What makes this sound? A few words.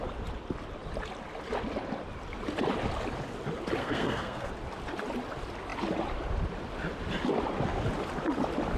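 kayak paddle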